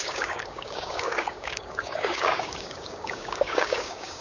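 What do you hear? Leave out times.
Water splashing and sloshing in irregular bursts.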